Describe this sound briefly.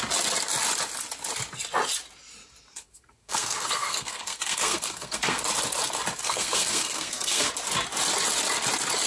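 Clear plastic bags crinkling and rustling as bagged plastic model-kit parts are lifted out of the box and set down, with small clicks and knocks of plastic.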